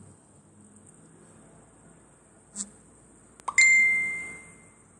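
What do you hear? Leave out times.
Wooden puzzle pieces tapping on a glass tabletop: a light tap.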